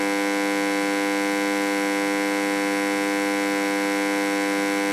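Steady electrical mains hum: a buzz made of many even tones, held at one unchanging level.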